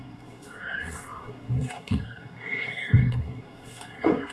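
A cat meowing twice, once about a second in and again near the three-second mark, over soft taps of tarot cards being shuffled and laid on a wooden table.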